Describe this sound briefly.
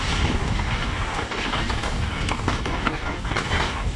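Ibis Ripmo full-suspension mountain bike descending a rocky trail at speed: a steady rush of wind on the camera microphone, with tyres crunching over rock and gravel and the bike rattling over the bumps.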